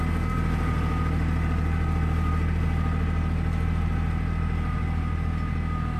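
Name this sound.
tractor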